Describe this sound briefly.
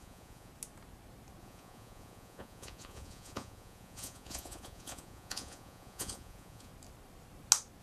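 Plastic LEGO pieces being handled and clicked together: irregular sharp clicks.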